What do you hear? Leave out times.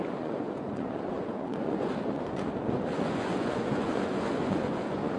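Wind buffeting the microphone of a mountain biker's camera over the rush of tyres on a rough downhill trail, growing steadily louder as speed builds, with a few sharp ticks.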